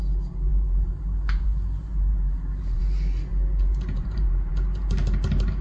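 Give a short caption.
Kneaded eraser tapped and dabbed against charcoal-covered sketchbook paper: clusters of light, quick clicks, over a steady low hum.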